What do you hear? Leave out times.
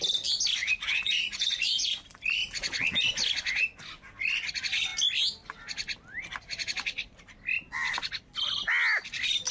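A flock of house crows calling over one another, many short harsh calls coming thick and fast, with higher chirps mixed in.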